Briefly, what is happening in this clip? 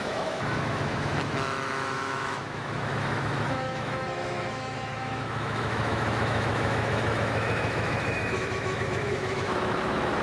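Scania V8 trucks driving past one after another, engines running, their pitch climbing slowly as they pull through.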